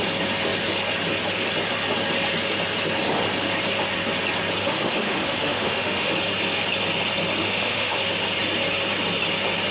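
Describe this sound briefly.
Aquarium filter running: a steady rush of moving water with a low hum beneath it.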